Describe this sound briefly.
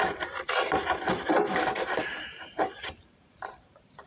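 Stiff crinoline netting rustling and scraping, with many light clicks, as it is handled and hand-stitched to a clear plastic headband.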